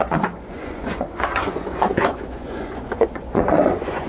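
Irregular plastic knocks and clatters as a Nilfisk Aero 26 wet-and-dry shop vacuum, switched off, is handled and set in place, with a louder bump about three and a half seconds in.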